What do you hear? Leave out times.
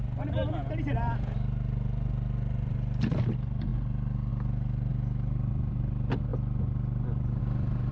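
A boat engine running steadily with a low, even hum, with brief voices calling out now and then and a few sharp knocks.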